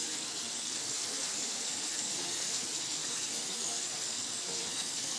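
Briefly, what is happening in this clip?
Heavy rain falling steadily on pavement and leaves, an even, unbroken hiss.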